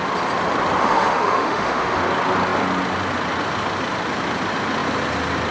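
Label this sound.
street traffic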